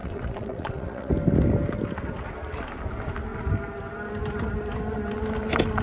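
Electric fat bike riding over a bumpy dirt-and-grass track: wind rumbling on the microphone and tyre noise with sharp rattling knocks from the bumps, over a steady whine from the electric motor.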